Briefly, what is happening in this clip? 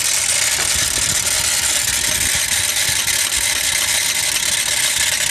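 Car engine catches right away and runs while the starter motor stays engaged and keeps spinning with it, a loud, steady whirring that starts suddenly at the key turn. This is the sound of a starter that fails to disengage after the engine starts.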